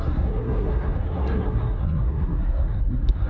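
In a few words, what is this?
wind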